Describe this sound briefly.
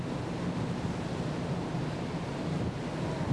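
Wind buffeting the microphone on the open deck of a moving ferry, over the steady rush of the sea and a low, even hum.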